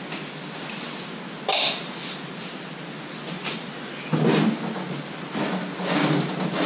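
A single sharp knock about two seconds in, then, in the second half, a clatter and a run of shuffling handling noises as a camera on a tripod is adjusted on a kitchen counter.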